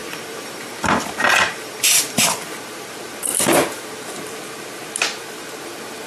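Small hand tools and a soldering iron being picked up and set down on a workbench cutting mat: a handful of short clicks and clatters between about one and four seconds in, then a couple of faint ticks.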